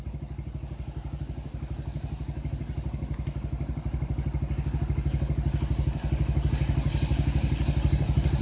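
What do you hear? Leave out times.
Heavy lorry's diesel engine pulling uphill.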